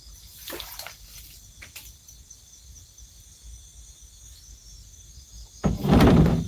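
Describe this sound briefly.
Water sloshing and splashing in irregular strokes.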